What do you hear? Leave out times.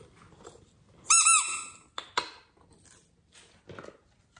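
Hands handling a small rainbow-striped plastic case with a studded hinged lid: scattered clicks and taps as the lid is opened and closed.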